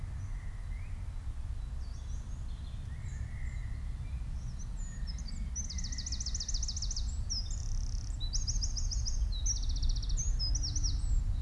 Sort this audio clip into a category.
Soundscapes > Nature